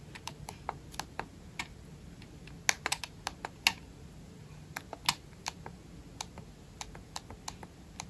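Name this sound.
button clicks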